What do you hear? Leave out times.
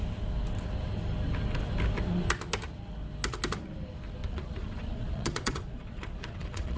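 Typing on a computer keyboard: irregular key clicks in short runs with pauses between, over a steady low background hum.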